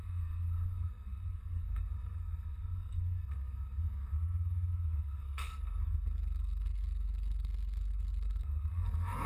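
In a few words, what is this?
car engine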